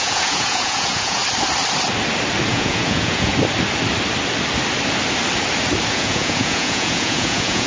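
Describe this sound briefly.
Waterfall pouring onto rocks: a loud, steady rush of falling and splashing water. Its tone shifts abruptly several times.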